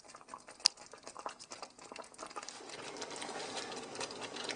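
Thick BBQ sauce with jackfruit pieces simmering in a frying pan: bubbles popping in a quick, irregular run of small clicks, with one sharper click about a second in.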